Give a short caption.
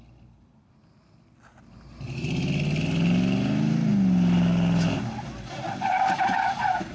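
Engine of an orange 1976 Chevrolet C10 squarebody pickup revving and pulling as the truck drives.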